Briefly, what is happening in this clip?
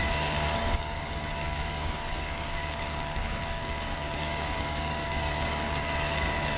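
Motor and propeller of a small plane carrying the camera, running at a steady high whine over wind rushing past the microphone.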